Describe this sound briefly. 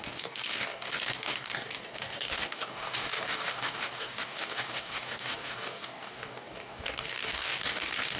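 Plastic bag of shredded sharp cheddar crinkling and rustling in several bursts as it is handled and the cheese is shaken out.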